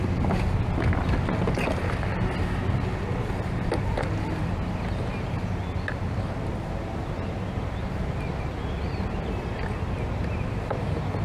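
Scattered sharp clicks and taps of small fishing tackle being handled, including a clear plastic tackle box, over a steady low background noise.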